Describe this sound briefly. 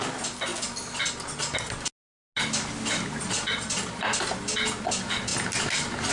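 Light metallic clicking and clinking of a cuckoo clock's brass chains and hooks being handled and pulled through the case, over a steady ticking.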